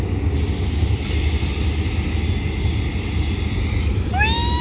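Diesel locomotive engine running with a steady low rumble. Near the end a horn sounds: its pitch slides up briefly and then holds for about a second.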